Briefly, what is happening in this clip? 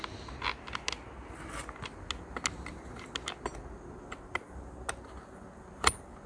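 Scattered light clicks and taps of hands and a screwdriver working on a chainsaw's plastic housing.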